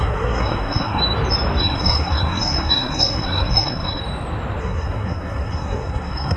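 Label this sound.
songbird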